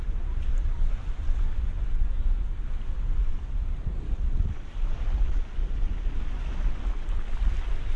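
Strong wind buffeting the microphone in gusts, with small lake waves washing onto a pebbly shore under it.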